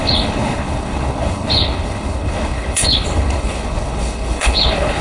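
A bird gives a short, high chirp over and over, about every second and a half. Two sharp snips come about three and four and a half seconds in, from wire cutters cutting old aluminium training wire off an olive bonsai.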